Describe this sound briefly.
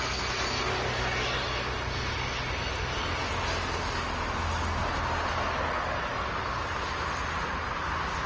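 Steady low background rumble throughout.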